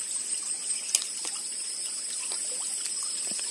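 Water trickling in a small muddy ditch, under a steady high-pitched whine, with a couple of sharp clicks about half a second in and near the end.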